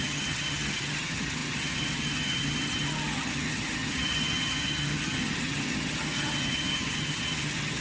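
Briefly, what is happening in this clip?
Multi-layer rubber sheet extrusion line running: a steady, loud machinery noise from the extruder drives and conveyor.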